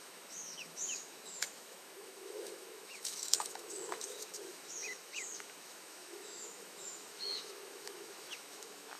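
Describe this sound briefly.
Two-day-old Cayuga ducklings peeping softly in short, high chirps while they forage, with light rustling and pecking clicks in the grass.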